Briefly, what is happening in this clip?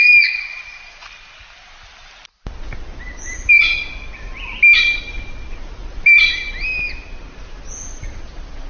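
Magpie calling over and over: short notes that sweep up and hold, each starting with a sharp click-like edge.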